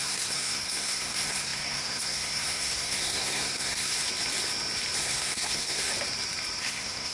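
Footsteps crackling and rustling through dry leaf litter and brush, a run of irregular snaps and rustles that die away near the end, over a steady high-pitched drone of forest insects.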